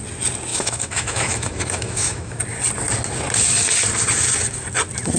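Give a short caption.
Paper and card rustling and tapping as hands handle the pages and tucked paper ephemera of a handmade junk journal.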